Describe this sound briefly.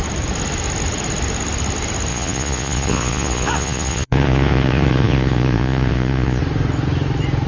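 Outdoor field ambience in spliced segments, broken by brief dropouts.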